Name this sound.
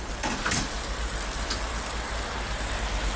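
ambient rumble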